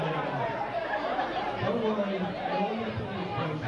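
Guests talking over one another: steady conversational babble from a crowd, with one nearer voice standing out.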